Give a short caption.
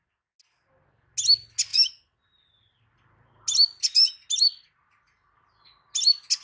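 Crimson sunbird calling.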